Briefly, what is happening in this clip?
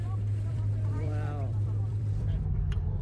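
A boat's engine droning steadily on deck.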